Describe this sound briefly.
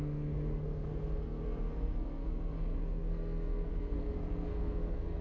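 Toyota Prius accelerating at full throttle from a standstill, heard from inside the cabin.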